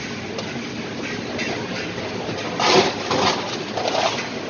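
Coffee pouring in a stream from a metal spout into a cloth coffee sock in a tall steel pot, a steady splashing hiss, with a brief louder noise about three seconds in.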